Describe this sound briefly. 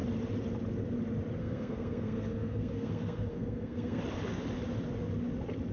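A steady engine drone holding one low pitch throughout.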